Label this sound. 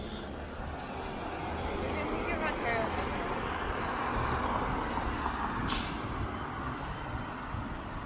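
traffic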